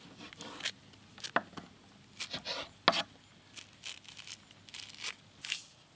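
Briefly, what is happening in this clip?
Hands peeling a citrus fruit and pulling it apart.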